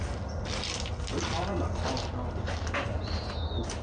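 Scattered light steps and knocks of a person moving about and handling a large terracotta pot, with a brief high squeak about three seconds in.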